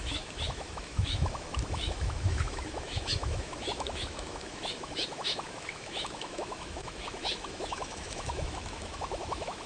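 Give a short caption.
Short high chirps of birds calling repeatedly, over an uneven low wind rumble on the microphone.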